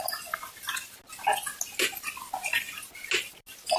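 A few faint, scattered clicks and taps, about four in the space of a few seconds: light handling noise of hands and equipment.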